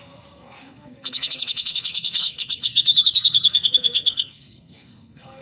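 Grey-cheeked bulbul (cucak jenggot) singing a loud, fast trill of about ten notes a second for some three seconds. The trill has a short break partway through, and its pitch drops near the end.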